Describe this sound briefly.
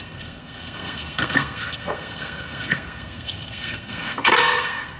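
Scattered knocks, clinks and rubbing of metal parts as a Honda Civic intake manifold is worked loose and eased out of the engine bay.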